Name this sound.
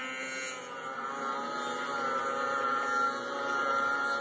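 snowmobile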